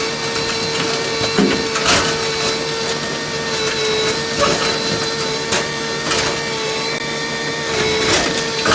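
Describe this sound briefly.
Kobelco SK220LC Mark IV hydraulic excavator running with a steady whine as its bucket breaks down a masonry wall, with scattered crunching and clattering of falling debris.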